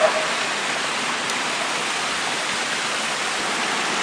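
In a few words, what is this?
frying pan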